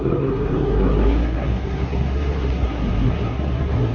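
A low, steady rumble with a hum, strongest in the first second or two.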